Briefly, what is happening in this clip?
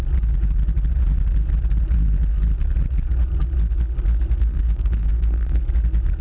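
Steady low rumble of wind buffeting and road vibration picked up by a camera on a road bike's handlebars while it climbs a paved hill.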